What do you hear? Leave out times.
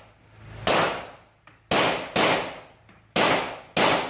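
Rock Island Armory Tac Ultra FS HC, a high-capacity 1911-style pistol, firing eight shots in an uneven string, some spaced close and some with longer pauses. Each shot echoes off the walls of the indoor range.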